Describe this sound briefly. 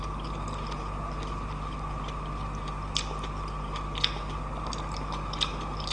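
Close-miked chewing of soft white-fleshed dragon fruit, with frequent small sharp mouth clicks and smacks, over a steady background hum.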